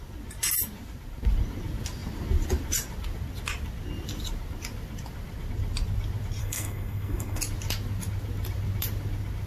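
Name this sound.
scissors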